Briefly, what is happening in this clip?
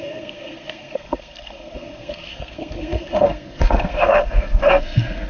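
Water gurgling and sloshing.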